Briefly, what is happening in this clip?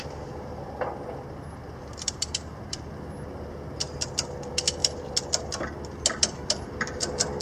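Retractable ratcheting tie-down strap being worked: the ratchet clicking in quick runs of sharp clicks, with short pauses between runs.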